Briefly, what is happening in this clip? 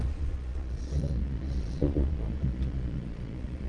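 ES2G "Lastochka" (Siemens Desiro RUS) electric multiple unit running between stations: a steady rumble of wheels on rail, with brief hissing bursts now and then.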